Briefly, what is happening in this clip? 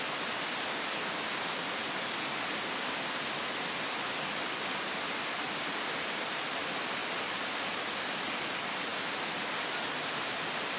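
Small waterfall cascades in a rocky gorge stream, water rushing steadily and evenly over the rock ledges.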